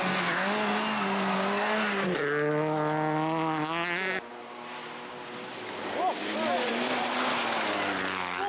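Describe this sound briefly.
Small rally cars, a Ford Fiesta and a Peugeot 208 among them, driven hard one after another on a loose gravel stage. The engines rev high and drop again and again as the drivers shift and brake into the corner, with gravel and stones spraying under the tyres. The sound changes abruptly several times as one car gives way to the next.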